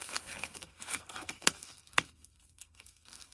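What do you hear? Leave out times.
Rustling and crinkling of envelopes and sheets being handled, with many small irregular clicks and taps, as thin metal cutting dies are sorted into them.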